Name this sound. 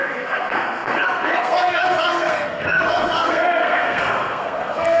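fight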